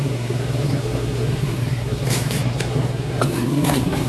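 Steady low electrical hum, with a few faint knocks and a sharp click near the end from the recording phone being handled.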